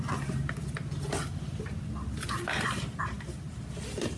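Small rigid cardboard gift box handled and opened by hand: a few light knocks and scrapes, the sharpest a little before three seconds in, over a low steady hum.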